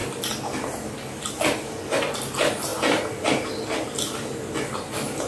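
Soft, irregular sticky clicks and squishes from a cooked purple sweet potato's halves being pulled apart and pressed close to the microphone, over a faint steady hum.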